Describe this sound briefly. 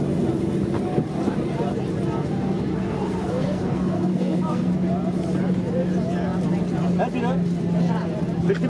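Cabin noise of a Boeing 737-800 taxiing, heard inside the cabin over the wing: its CFM56-7B engines at taxi idle give a steady low hum over an even rushing noise. Passengers are talking faintly in the background.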